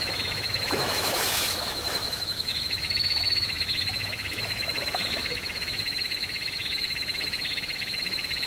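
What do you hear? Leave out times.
Continuous chorus of frogs and insects: a rapid pulsing high trill over a steady high buzz, with a few louder calls standing out.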